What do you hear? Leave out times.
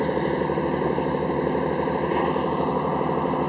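Heavy diesel engines of a stationary LARC amphibious vehicle and the cement mixer on its deck running.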